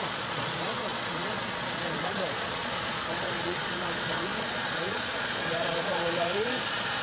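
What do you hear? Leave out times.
Plasma torch of an Apmekanic SP1530 Maxcut CNC plasma cutting table cutting through metal plate: a steady, even hiss of the arc and its gas jet.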